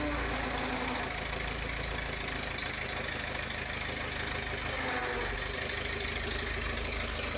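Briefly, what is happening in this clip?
Old forklift's engine running, a steady low rumble that gets heavier and shifts in level several times, as when it is being worked.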